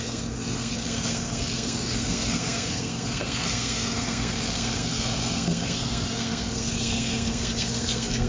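Recirculating dog-bathing system running: a steady pump hum under the hiss of soapy water sprayed from a hand-held nozzle into a dog's wet coat.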